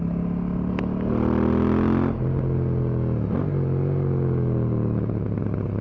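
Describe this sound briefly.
KTM 790 Duke's parallel-twin engine under way, its pitch climbing and dropping repeatedly as it accelerates, shifts and rolls off.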